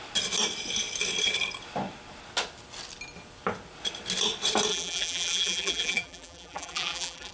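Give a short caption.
A metal spoon clinking and scraping against glass jars and bowls as salad toppings are scooped out.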